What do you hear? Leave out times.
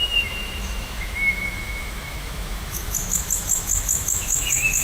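Songbirds calling: thin, drawn-out whistled notes.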